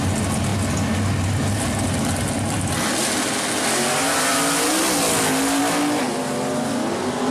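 Drag-race cars at the starting line, their big engines running. About two and a half seconds in, the engine sound changes abruptly to louder, higher revving that rises and falls.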